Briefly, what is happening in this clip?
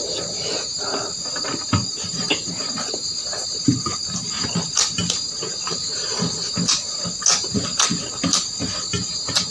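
Eating by hand from a steel plate: irregular sharp clicks and smacks of chewing and of fingers working rice against the plate. Behind them runs a steady high chirring of crickets.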